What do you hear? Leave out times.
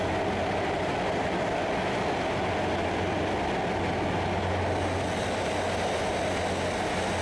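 MBTA Red Line subway car running at speed, heard from inside the car: a steady rumble and rail noise.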